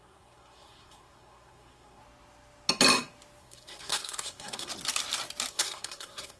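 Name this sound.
spatula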